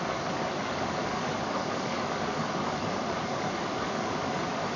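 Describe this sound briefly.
Steady rushing of water pouring over a spillway, an even noise with no breaks.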